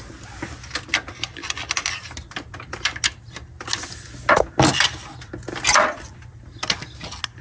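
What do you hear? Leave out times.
Irregular metallic clinks and knocks of hand tools prying a Chevy Silverado alternator loose from its mounting bracket, ending with the alternator being worked free by hand. A handful of louder clanks stand out among the lighter clicks.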